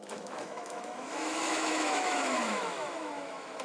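Optimum 9900 high-speed blender blending soup: the motor whine rises as it speeds up, peaks about one and a half seconds in, then falls away as it winds down. A click near the end.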